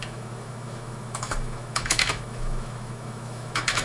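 Computer keyboard keystrokes: a few scattered key presses in small clusters, faint, over a low steady hum.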